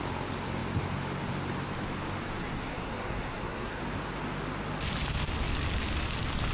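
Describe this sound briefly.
A steady low background noise.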